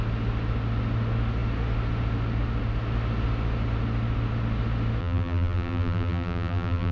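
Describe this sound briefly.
Cessna 152's four-cylinder Lycoming O-235 engine and propeller in cruise flight, heard inside the cockpit as a steady, loud drone.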